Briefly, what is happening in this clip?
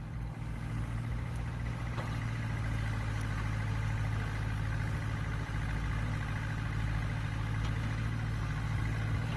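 Sumitomo S160 hydraulic excavator's diesel engine running steadily as the machine digs a ditch.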